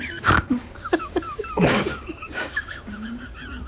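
A woman's staged sneeze with a squirt from a hidden spray bottle about two seconds in, after a shorter sharp hiss about half a second in. A faint, high, wavering whine sounds underneath.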